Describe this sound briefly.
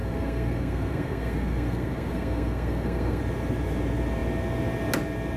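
Steady machine hum with a constant thin whine over a low rumble.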